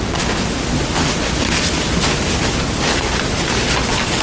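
Disposable diapers rustling as hands squeeze and space them into a ring under a rubber band, with scattered soft clicks and one sharper click about one and a half seconds in.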